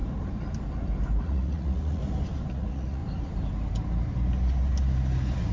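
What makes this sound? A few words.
traffic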